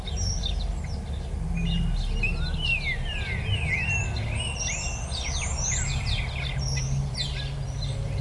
Recorded with a pair of DPA 4060s into a Marantz PMD661
Tarragona, Spain, 23 October